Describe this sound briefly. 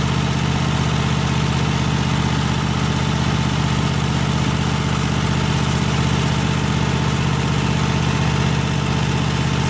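LT46 riding lawn mower engine idling steadily.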